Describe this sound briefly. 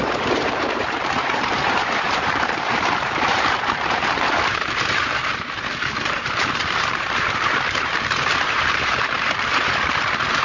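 Steady rushing wind and road noise on the camera microphone of a Yamaha Lexi scooter riding at speed along a highway.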